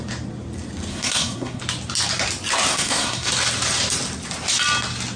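The backing being peeled off a strip of Cat Tongue non-abrasive grip tape: a sharp crackle about a second in, then a run of rustling crackles as the backing is worked loose and pulled away.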